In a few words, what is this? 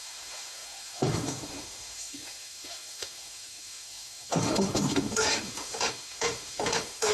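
frying pan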